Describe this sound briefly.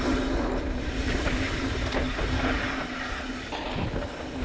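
Trek Slash mountain bike riding downhill on dirt trail: wind rushing over the camera microphone, tyres rolling and rattling over dirt and small rocks with frequent jolts, over a steady hum.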